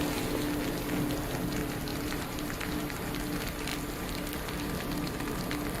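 Freshly baked dump cake bubbling in its metal baking pan: a faint, soft crackle of many tiny pops from the hot fruit filling and butter at the edges. A steady hum sits underneath.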